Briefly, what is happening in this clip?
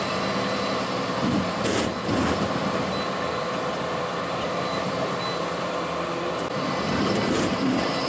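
A Melbourne tram running, heard from inside the car: a steady rumble with a thin steady whine.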